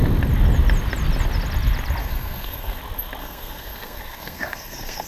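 Low rumbling wind and riding noise from a mountain bike rolling over a grassy dirt trail, with a few sharp knocks, fading steadily away. A run of high, falling chirps comes through the rumble, more of them near the end.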